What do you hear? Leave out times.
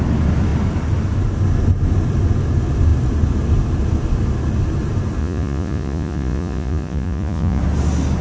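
Steady engine drone and road noise heard from inside a moving car's cabin, a low hum under an even hiss of tyres and wind.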